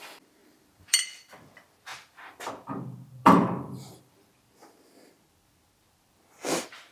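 Several knocks and clicks as car body parts and a steel chassis-table clamp are handled and fitted. The loudest is a clunk with a short ring about three and a half seconds in, and another knock comes near the end.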